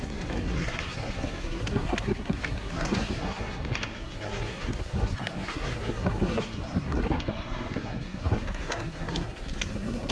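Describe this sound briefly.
Wind buffeting the microphone at speed down a mountain-bike downhill trail, with frequent sharp knocks and rattles from a Specialized Demo 8 downhill bike over rough dirt.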